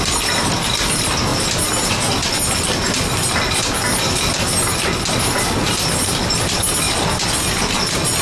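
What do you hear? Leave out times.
Overhead line shaft running, driven by a two-horsepower Wagner electric motor.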